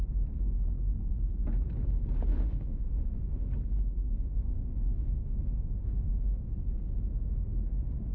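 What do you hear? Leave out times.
Vehicle driving on a gravel road: a steady low rumble of tyres on gravel and engine, with a few brief clicks and knocks scattered through.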